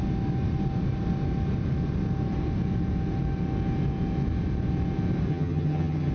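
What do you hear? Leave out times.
Large airliner turbofan engine at low taxi power, heard from inside the cabin: a steady low rumble with a constant whine over it.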